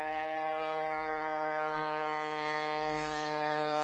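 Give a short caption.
Desert Aircraft DA-70 twin-cylinder gas engine and 24x10 carbon propeller of a large RC aerobatic plane running in flight with a steady, slowly rising drone.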